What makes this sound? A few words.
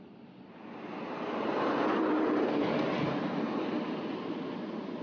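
vehicle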